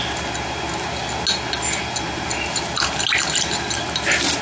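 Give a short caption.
Sun conure dipping its beak into a glass of tea to get at the lemon slice.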